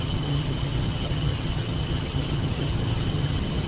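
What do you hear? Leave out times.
Crickets chirring steadily, several at different pitches, the loudest a fast pulsing trill.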